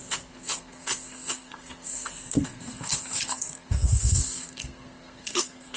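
Mouth-close chewing of hard kettle-cooked potato chips: irregular crisp crunches throughout, with a soft low thump just after three and a half seconds in.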